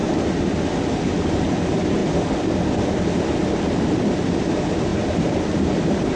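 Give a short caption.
Small forest-stream waterfall pouring over boulders into a rock pool: a steady, unbroken rush of water.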